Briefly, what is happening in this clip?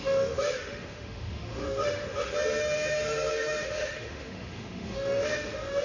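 Steam locomotive pulling out.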